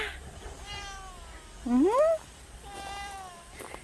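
A cat meowing twice, two drawn-out calls about a second in and about three seconds in. Between them a woman's voice gives a short rising, questioning "eung?".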